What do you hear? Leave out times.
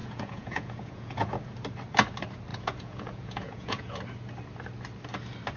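Plastic interior trim of a BMW E46 center console being handled and pressed back into place: scattered light clicks and taps.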